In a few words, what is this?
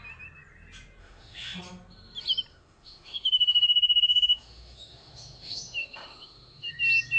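songbird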